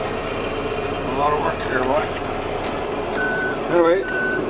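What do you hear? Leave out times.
A vehicle's reversing alarm beeping.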